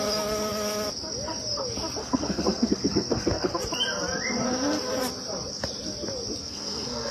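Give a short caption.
Bees buzzing around a hive entrance.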